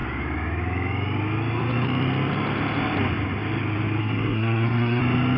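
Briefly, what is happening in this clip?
Motorcycle engine accelerating, heard from the rider's helmet.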